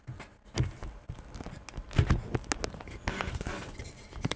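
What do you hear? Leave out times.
Handling noise from a phone being fitted and adjusted on its clamp mount: scattered knocks and clicks.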